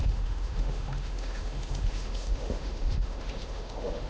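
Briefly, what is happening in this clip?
Water pouring and trickling, with a low uneven rumble and scattered faint ticks underneath.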